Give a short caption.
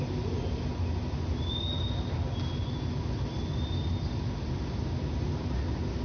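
Steady low rumble of a standing diesel-hauled passenger train idling.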